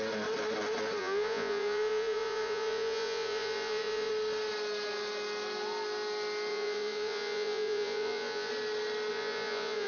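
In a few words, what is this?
motorcycle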